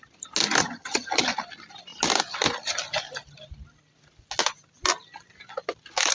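Kale (sukuma wiki) leaves being snapped off their stalks by hand: a series of short, crisp snaps, several of them, with leafy crackle in between.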